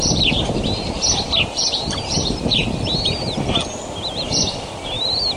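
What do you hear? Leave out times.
Bald eagle eaglets peeping.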